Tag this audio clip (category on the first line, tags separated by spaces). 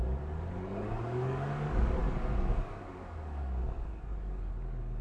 Sound effects > Vehicles
automobile car Cayenne engine motor porsche rev revving vehicle